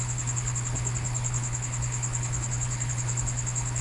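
Steady low background hum with a high, fast-pulsing chirp, about a dozen pulses a second, that stops shortly before the end.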